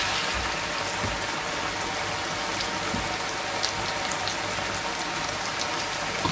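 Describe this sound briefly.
Oil sizzling steadily around slices of breadfruit deep-frying in a pot, with scattered crackles and a few louder pops.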